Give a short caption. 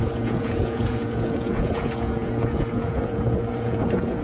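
Wooden boat's engine running steadily under way, with wind buffeting the microphone and water rushing past.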